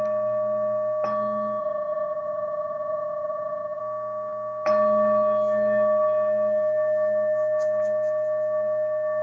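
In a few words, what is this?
bell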